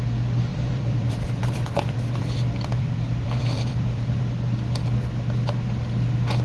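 Scissors snipping a sheet of printed book-page paper: short crisp cuts and paper rustles, about a dozen, scattered irregularly over a steady low hum.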